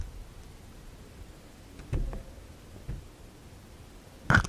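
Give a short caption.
Moonstone slime squished and stretched out of a small plastic cup close to the microphone.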